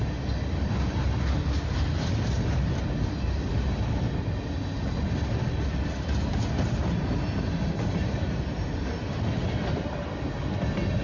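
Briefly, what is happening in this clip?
Empty coal cars of a freight train rolling past at speed. The steel wheels clatter over the rail joints in a continuous stream of clicks, with brief high-pitched wheel squeals a few times.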